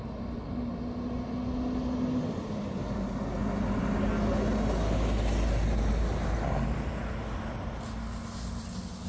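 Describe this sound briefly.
Highway traffic passing close by: vehicles going by one after another.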